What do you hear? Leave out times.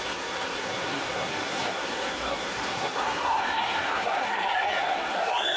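Steady indoor swimming-pool ambience while freestyle swimmers race: an even wash of water splashing and crowd noise.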